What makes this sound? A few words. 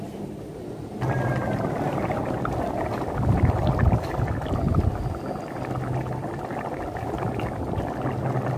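boiling water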